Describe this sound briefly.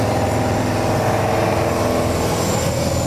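A Mooney single-engine plane's piston engine and propeller drone steadily in flight, heard from inside the cockpit.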